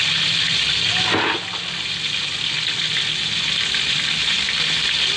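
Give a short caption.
Flour-coated chicken pieces sizzling in hot oil in a steel wok, a steady frying hiss.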